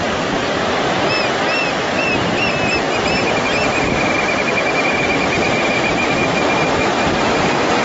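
Waves breaking steadily on a sand beach. A small bird sings over them: a few short rising-and-falling chirps about a second in, then a rapid, even trill at one pitch held for several seconds.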